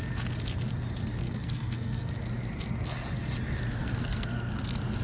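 Plastic wrapper crinkling and crackling in quick irregular bursts as hands tear open a packaged hand towel, over the steady low rumble of a Shinkansen cabin in motion.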